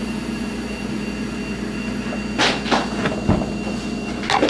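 A person drawing on a sub-ohm vape and blowing out a large cloud. A steady low hum runs under it, and in the second half come several short breathy puffs and handling knocks, including one low thump.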